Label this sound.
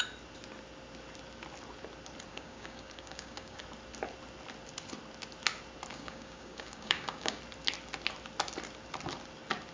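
spatula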